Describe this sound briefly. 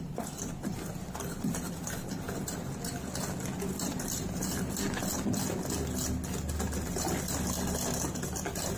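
Wire whisk beating wet chocolate cake batter in a stainless steel bowl, the wires ticking and scraping rapidly against the bowl.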